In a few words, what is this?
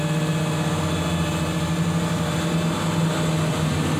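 truck engine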